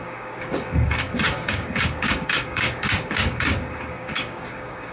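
Light metal clicks and taps as nuts and a bus bar are fitted by hand onto the threaded terminal studs of lithium titanate battery cells. A dozen or so quick clicks come about three a second, ending with a single one about four seconds in.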